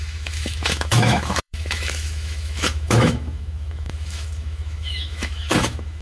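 Three loud thumps, a second or two apart, as sacks and metal are handled, over a steady low hum.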